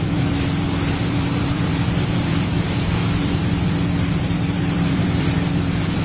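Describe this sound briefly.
Wake boat's engine running at a steady surf speed, an even low hum, over the constant rushing wash of the churning wake.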